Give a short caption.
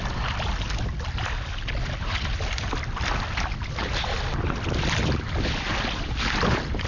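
Strong wind buffeting the microphone in a kayak on choppy water, a constant low rumble.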